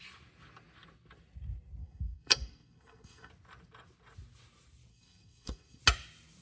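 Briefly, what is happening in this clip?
Metal clinking and rubbing as a bearing and cap are fitted to a connecting rod on the crankshaft of a John Deere 4020 engine.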